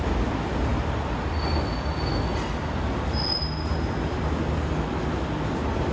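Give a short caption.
JR Kyushu KiHa 66/67 diesel railcars in Sea Side Liner livery rolling slowly past: diesel engines running with a steady low hum under the rumble of wheels on rail.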